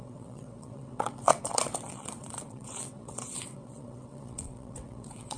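A cosmetic jar being handled and its lid worked open: faint small clicks and crinkles, busiest about one and a half seconds in.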